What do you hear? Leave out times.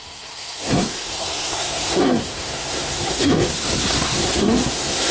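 LMS Princess Royal class Pacific No. 46201 'Princess Elizabeth' starting away.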